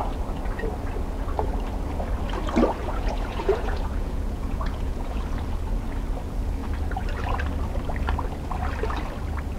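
Small waves lapping and trickling against shoreline rocks, with faint irregular splashes, a couple slightly louder about two and a half and three and a half seconds in, over a steady low rumble.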